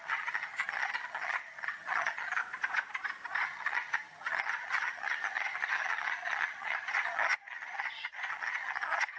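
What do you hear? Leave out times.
Chorus of wood frogs: many short, duck-like quacking calls overlapping in a dense, continuous stream, as if the frogs were talking at the same time.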